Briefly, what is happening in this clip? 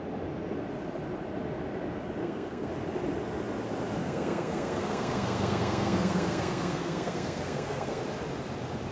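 Road traffic.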